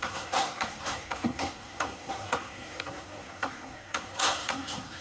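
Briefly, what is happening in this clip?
Hand screwdriver driving a screw into the underside of a timber frame: a string of irregular clicks and ticks as the tool is turned.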